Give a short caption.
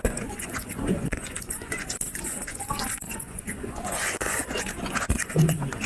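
Close-miked chewing and wet mouth sounds of someone eating curried fish head and rice by hand, with small crunches and irregular clicks as the flesh and bones are bitten and chewed.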